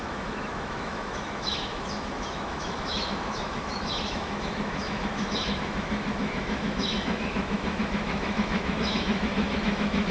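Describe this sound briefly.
Deutsche Reichsbahn class 01.5 steam express locomotive 01 0509 approaching with a passenger train, its running growing steadily louder.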